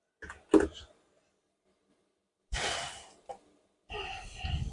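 Two quick metallic knocks as engine parts are handled on the bare crankcase during a teardown. About two and a half seconds in comes a loud breathy rush, then rustling handling noise close to the microphone in the last second.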